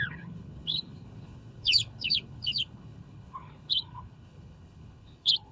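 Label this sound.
magpie-robin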